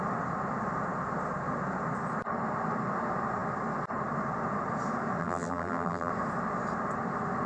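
Steady airliner cabin noise in cruise, the even hum of engines and air. A few faint slurps and clinks rise above it as ramyeon noodles are eaten with chopsticks and a spoon, about four and a half seconds in and near the end.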